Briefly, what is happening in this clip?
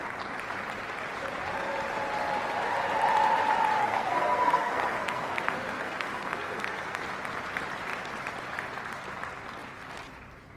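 Theatre audience applauding, starting suddenly and continuing steadily.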